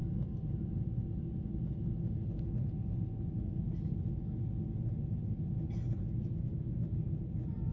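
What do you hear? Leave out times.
Steady low rumble of a Boeing 777-300ER's passenger cabin in flight: jet engine and airflow noise.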